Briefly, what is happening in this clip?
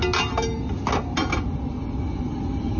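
Steady low rumble of a vehicle driving on the road, with scattered clicks and knocks.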